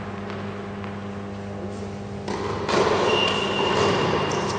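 Tennis rally on an indoor court: a steady hum in a large hall, with a rise in noise about two and a half seconds in and a sharp racket strike on the tennis ball near the end.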